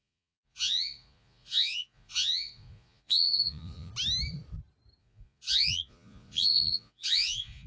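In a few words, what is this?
canary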